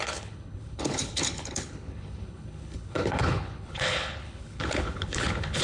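Dry dog kibble rattling from a plastic scoop into stainless steel bowls, then a plastic food-storage bin's lid being pressed down and latched, giving a run of sharp plastic clicks and knocks, the loudest about three and a half seconds in.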